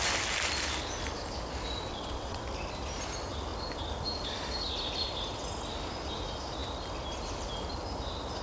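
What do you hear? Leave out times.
Outdoor ambience: small songbirds chirping and twittering in the background, with short falling trills now and then, over a steady low rumble.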